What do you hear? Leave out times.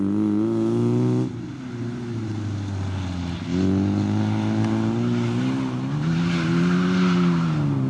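Opel Corsa B race car's four-cylinder engine driven hard. Its pitch climbs through the revs again and again, with sharp drops at gear changes and when lifting off for corners.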